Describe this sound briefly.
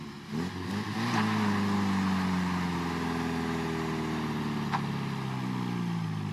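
Mitsubishi Sigma's 2.6-litre Astron four-cylinder engine blipped a few times.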